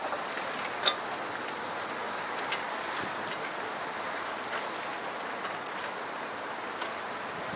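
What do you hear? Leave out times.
Steady rain falling, a continuous even hiss.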